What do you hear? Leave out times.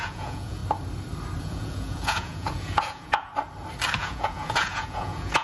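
Chef's knife slicing mini sweet peppers into strips on a plastic cutting board: irregular knocks of the blade meeting the board, over a steady low hum.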